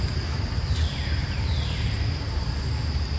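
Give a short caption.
Forest ambience: a steady high insect drone over a low rumble.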